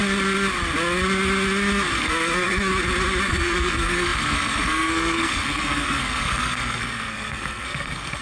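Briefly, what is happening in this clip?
Honda CR125's single-cylinder two-stroke engine revving up and down repeatedly while riding, heard from a helmet camera.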